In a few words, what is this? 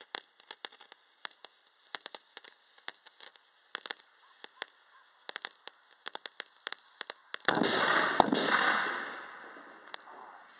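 cannon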